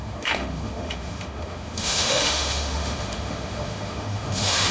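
Water poured from a bucket splashing onto a vented, still-smoking LiPo battery pack to douse it. The loudest splash comes near the end, after a shorter rush about two seconds in and a sharp click about half a second in.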